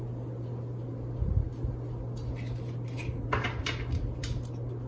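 Steady low hum with a few light knocks and clicks scattered through it, the clearest about one and a half seconds in and again past three seconds.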